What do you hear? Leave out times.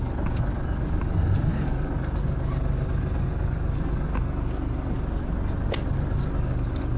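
Fishing boat's engine running steadily, a low even hum under a steady rush of noise.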